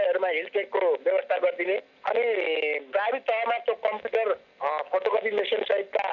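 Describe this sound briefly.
Speech only: a person talking steadily with short pauses, with the thin, narrow sound of a radio broadcast.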